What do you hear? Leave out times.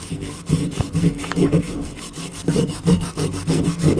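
Small brush scrubbing a rusty steel implement wrench in rapid back-and-forth strokes, knocking off the loose black flaky residue left after electrolysis rust removal.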